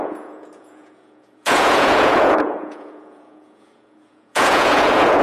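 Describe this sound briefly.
Semi-automatic pistol fired about a dozen times, echoing down an indoor shooting range.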